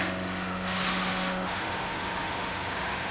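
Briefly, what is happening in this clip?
A machine running with a steady hum of several held tones.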